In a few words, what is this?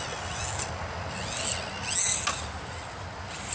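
RC car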